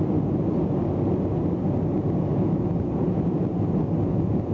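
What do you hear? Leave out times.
Airbus A321's jet engines spooling up for takeoff, heard from inside the cabin.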